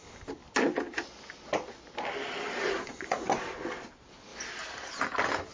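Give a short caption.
Irregular clattering, knocking and rustling of objects being handled and moved around on a cluttered workbench, with scattered sharp clicks.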